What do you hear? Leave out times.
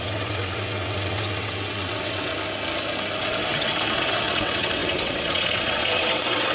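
Small electric motor of a 00-scale model tram (Blackpool crossbench car 127, Alan Kirkman drive) whirring, its wheels running and clicking over the rails.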